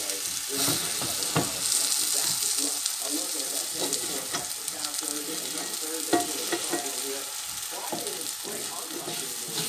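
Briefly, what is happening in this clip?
Cabbage with eggs and bonito flakes sizzling steadily in a cast-iron skillet, with scattered taps and scrapes of a slotted spatula against the pan.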